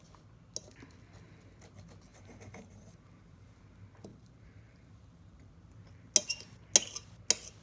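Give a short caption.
Close-up eating sounds: chewing, with a metal fork and knife clicking and scraping against a plate now and then.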